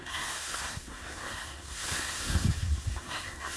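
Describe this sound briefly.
Dry cut grass rustling and crackling as a pitchfork rakes and lifts it, with several louder low rumbling bursts.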